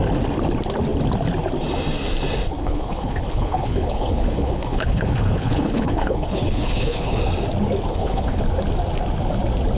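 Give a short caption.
Scuba diver breathing through a regulator underwater.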